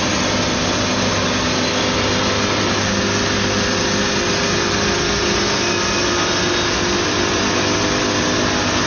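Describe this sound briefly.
Wood-Mizer LT70 bandsaw sawmill running, a steady machine drone with a constant low hum under a broad hiss.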